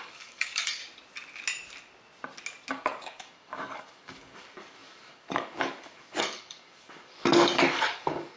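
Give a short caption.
A steel bar with a welded handle clanking and scraping against the edge of an aluminum composite panel as it is worked along the panel's folded flange. It makes an irregular series of knocks.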